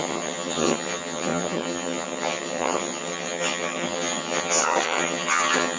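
A steady electrical hum, with a few sharp clinks and knocks of dishes about five seconds in.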